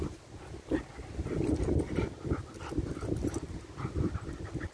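A beagle and a golden retriever puppy play-wrestling, making dog vocal noises and panting in irregular bursts, with wind rumbling on the microphone.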